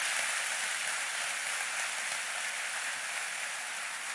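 Large audience applauding: an even, steady clatter of clapping that slowly dies down.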